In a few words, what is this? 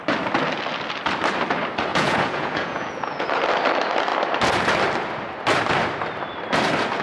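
fireworks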